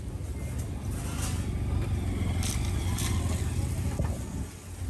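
A vehicle engine passing close by, its low rumble growing louder through the middle and falling away near the end, with voices in the background and one sharp knock near the end.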